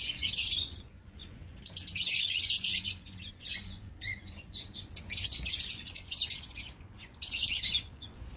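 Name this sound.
lovebird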